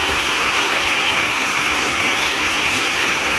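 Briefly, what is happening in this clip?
Creek water pouring steadily through a narrow gap into a bamboo cage fish trap, an even rushing.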